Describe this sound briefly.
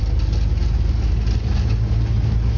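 Scania N230UD bus's five-cylinder diesel engine running under way, heard from inside the passenger saloon, its pitch falling and rising as the bus slows, pulls away and changes gear.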